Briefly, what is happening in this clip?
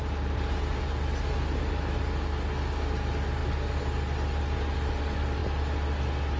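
Caterpillar 120 motor grader's diesel engine running steadily under load as the moldboard blade drags and spreads gravel aggregate, a constant deep drone with a steady high whine over it.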